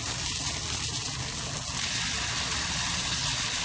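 Dosa batter sizzling in a hot four-cavity non-stick pan, a steady hiss.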